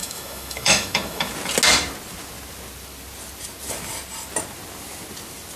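A few sharp clicks and knocks of metal tongs and a knife handled on a wooden chopping board, the loudest about one and a half seconds in. Then faint ticks as a knife slices through a cooked ram cutlet on the board.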